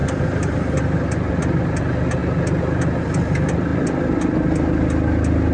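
Car engine and road noise heard from inside the cabin, a steady low hum as the car rolls slowly, with the indicator flasher relay ticking evenly about two and a half times a second.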